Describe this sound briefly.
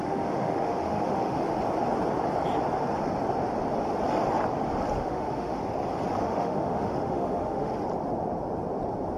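Ocean surf washing and breaking in the shallows, a steady rush of water and foam.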